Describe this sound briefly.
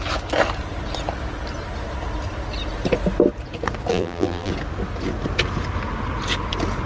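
Scattered knocks, clicks and scrapes on the wooden floor and walls of a whelping box as a Shiba Inu mother steps in and settles beside her newborn puppies.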